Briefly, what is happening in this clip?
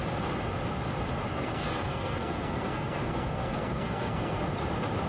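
MLW MX636 diesel-electric locomotive's turbocharged V16 engine running as it hauls a freight train, with wheels clattering on the rails. The sound grows steadily louder as the locomotive draws near.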